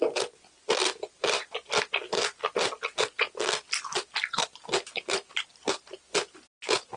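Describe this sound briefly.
Close-miked chewing of a mouthful of ramen noodles with the mouth closed.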